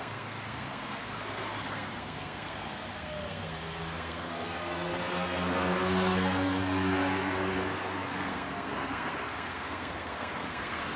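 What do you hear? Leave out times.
Road traffic: cars passing steadily.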